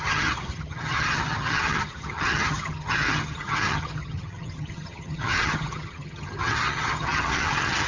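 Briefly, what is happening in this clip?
A shallow creek trickling over rocks, with repeated short bursts of splashing as an RC crawler truck's wheels churn through the water.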